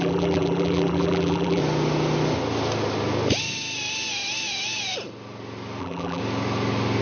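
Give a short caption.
Handheld saw-sharpening grinder running steadily on the steel teeth of an inserted-tooth circular sawmill blade.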